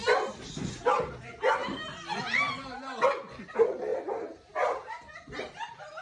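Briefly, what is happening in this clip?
A pit bull-type dog barking and yipping in short, irregular bursts, over people's voices.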